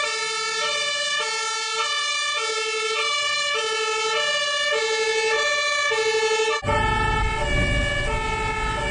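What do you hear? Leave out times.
German fire engine two-tone siren (Martinshorn), two pitches alternating steadily.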